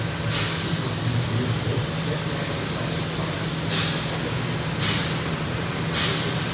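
3200-watt Trumpf TruLaser 2030 CO2 laser cutter running as it cuts sheet metal: a steady hiss over a low hum, with several short surges of louder hiss.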